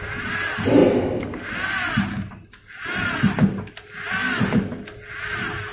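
LEGO Mindstorms NXT servo motors whirring through their gears in a string of short runs of about a second each, the pitch rising and falling within each run, as the robot arm lifts and turns.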